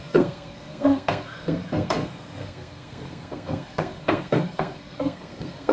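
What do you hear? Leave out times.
Paintless dent repair tools working a hail dent in a car's steel hood panel.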